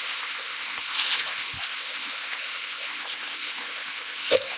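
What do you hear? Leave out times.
Water trickling and splashing steadily as a bamboo lift net is hauled up in shallow flood water and water is thrown out of it with a plastic bucket, with a few sharp splashes or knocks.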